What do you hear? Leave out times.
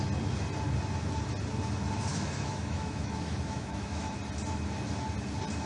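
Schindler traction lift car travelling between floors: a steady low rumble with a thin steady whine.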